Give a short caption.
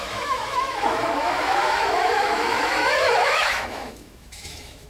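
Aluminium scoop coater drawn up the mesh of a tilted screen-printing screen, spreading photo emulsion.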